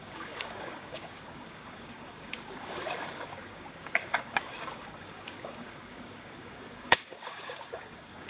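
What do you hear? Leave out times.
Steady rush of stream water. Over it come rustling and scattered sharp clicks and knocks from handling things.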